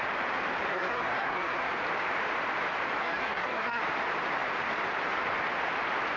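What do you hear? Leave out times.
Sustained applause from a large concert audience, a dense, even clapping that holds steady throughout.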